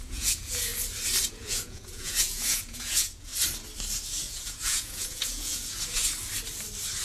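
Granulated Chinese herbs being shaken and tapped out of a plastic bottle into a glass beaker, a run of short hissing rattles several times a second.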